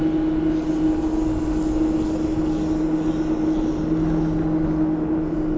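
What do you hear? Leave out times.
Wind and road noise from riding a Ninebot Max G30P electric kick scooter.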